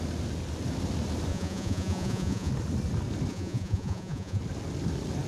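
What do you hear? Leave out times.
Motorbike running steadily through shallow floodwater, its tyres swishing and spraying water, with a low engine hum under the noise of the water and wind on the microphone.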